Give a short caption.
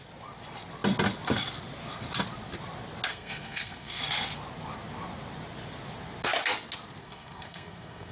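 BB gun being fired repeatedly at a can: sharp cracks and hits at irregular intervals, sometimes several close together, with short pauses between bursts.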